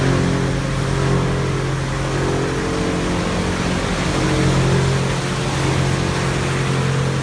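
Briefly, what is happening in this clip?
Industrial plastic shredder and its feed conveyors running: a loud, steady mechanical hum with a low droning tone.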